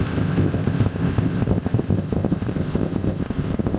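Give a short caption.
Loud, steady but uneven low rumble of moving air on the microphone.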